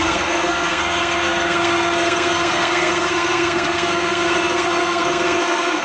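Electric hoist motor of a homemade truck-mounted crane running steadily with a constant whine as it lifts a load of around 100 kilos. It stops for an instant just after the start, then runs on and cuts off sharply near the end.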